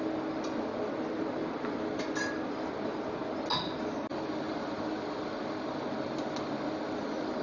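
Steady hum and hiss of a welding setup between welds, broken by a few faint metallic ticks and one sharp metal clink about three and a half seconds in.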